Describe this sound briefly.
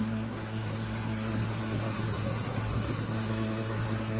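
Steady mechanical hum with an even hiss: the running pumps and air handling of an indoor aquarium hall.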